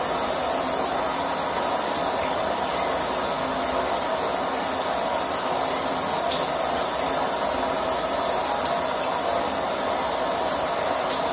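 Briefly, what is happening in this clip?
Household shower running: water streams steadily from a wall-mounted multi-jet shower head and splashes below it. There is an even rush with a few sharp splashes now and then.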